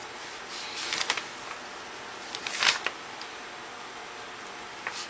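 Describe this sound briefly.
Art supplies being handled: four short rustling scrapes with a few small clicks.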